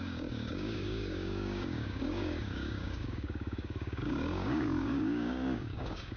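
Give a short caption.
Dirt bike engine revving up and down repeatedly as the rider accelerates and backs off along a tight trail, heard from a helmet camera.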